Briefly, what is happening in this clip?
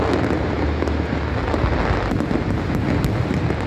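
Fireworks display at its height, with many aerial shells bursting at once. The bangs run together into one loud, continuous din.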